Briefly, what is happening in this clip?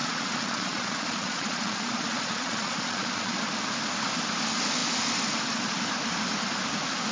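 Steady rushing of a fast stream running over stones, an even noise with no rhythm or pitch to it.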